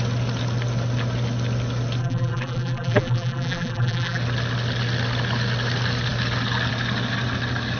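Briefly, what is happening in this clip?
Butter sizzling and bubbling steadily in a stainless steel saucepan on an electric cooktop, over a constant low hum.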